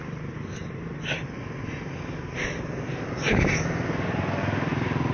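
Steady hum of road traffic, broken by three short puffs of noise, the last and loudest about three seconds in. A vehicle grows louder near the end.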